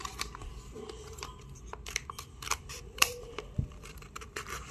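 A homemade paper blind bag being handled and torn open: irregular crackles and rips of paper, with a longer tear near the end.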